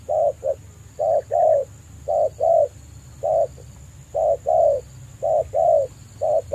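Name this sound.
dove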